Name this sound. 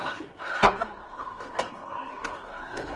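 chicken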